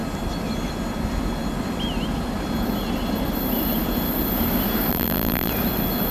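Distant low rumble of an approaching diesel locomotive over steady background noise, with a few faint chirps and a thin high whine that comes in about two and a half seconds in.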